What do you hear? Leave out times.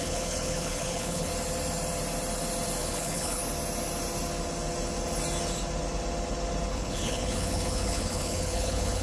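Truck crane's diesel engine and hydraulic system running steadily, with a low rumble and a steady whine, and faint high squeals gliding up and down in pitch now and then.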